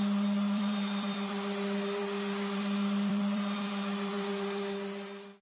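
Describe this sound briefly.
Random orbital sander running steadily, a hum with the hiss of the abrasive pad sanding a wood and epoxy resin surface.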